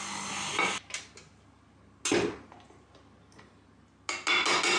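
KitchenAid stand mixer whirring, then cut off about a second in. Scattered clinks and a single knock follow, then near the end a quick run of clattering knocks as the metal paddle attachment is handled against the glass mixing bowl.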